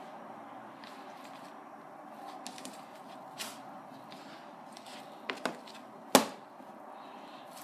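Hands mixing and kneading sticky wholemeal dough in a silicone bowl: soft, faint handling sounds over a steady background hiss. A few short clicks break in, the loudest a single sharp knock a little past six seconds in.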